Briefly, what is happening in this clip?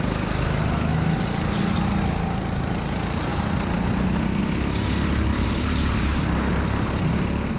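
Go-kart's small engine running hard through a lap, its pitch rising and falling as the kart speeds up on the straights and slows for corners.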